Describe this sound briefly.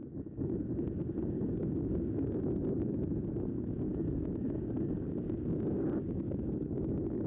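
Wind buffeting the microphone.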